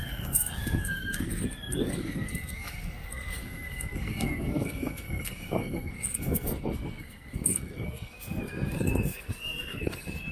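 Moonwalkers X motorized shoes in use: a thin high whine from their brushless electric motors that drifts slowly up and down in pitch as the walking speed changes, over a low rumble of wheels on asphalt and irregular soft footfalls.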